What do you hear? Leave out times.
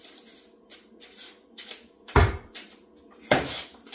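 Kitchen cleaning handling sounds: a string of short rustles and scrapes.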